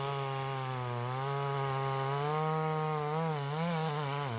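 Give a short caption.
Two-stroke chainsaw running at full throttle through a cut, its engine pitch held steady under load with small wavers as the chain bites.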